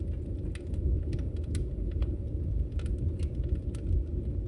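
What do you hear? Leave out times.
Wood logs burning in a fireplace: a steady low rumble of the fire with frequent, irregular sharp crackles and pops.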